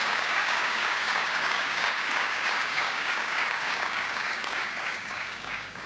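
Large seated audience applauding, the clapping dying away over the last two seconds.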